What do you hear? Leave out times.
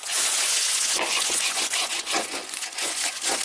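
Disposable plastic glove crinkling against raw seasoned fajita beef while a dull kitchen knife saws through the meat on a wooden cutting board, with a few clicks where the blade meets the board.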